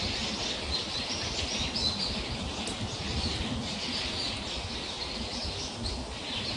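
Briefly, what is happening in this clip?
Small birds chirping and twittering continuously in the woods, many short high calls overlapping.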